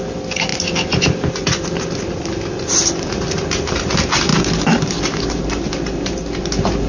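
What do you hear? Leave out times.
Dogs' claws clicking and scratching on a tile floor as a Jack Russell puppy and a larger dog move about.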